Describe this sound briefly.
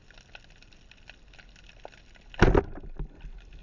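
Muffled underwater sound picked up through a camera housing on a speargun.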